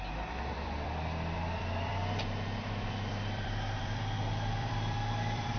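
Farm tractor's diesel engine running steadily, its note picking up about half a second in and holding, with a faint slowly rising whine; a single sharp click about two and a half seconds in.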